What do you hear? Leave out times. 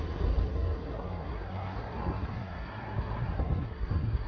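Road traffic heard from a moving bicycle, with a city bus running alongside, over a steady low rumble of wind on the camera's microphone.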